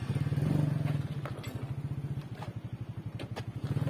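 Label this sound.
scooter engine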